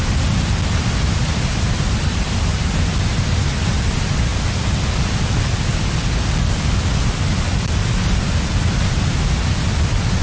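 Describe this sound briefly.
Steady wind noise on the nest camera's outdoor microphone: a low, fluttering rumble with an even hiss over it, with no calls or other distinct sounds.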